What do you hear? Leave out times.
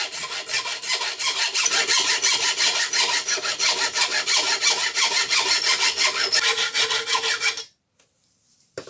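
Hand hacksaw sawing through a brass tube clamped in a bench vise, stroke after stroke in three bouts.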